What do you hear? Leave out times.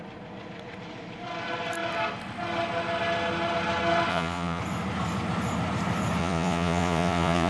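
WDM3A ALCO diesel locomotive hauling an express through a station at speed.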